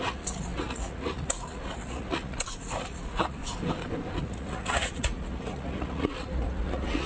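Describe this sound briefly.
Close-miked chewing of refrozen ice coated in buckwheat powder: dense crunching and crackling.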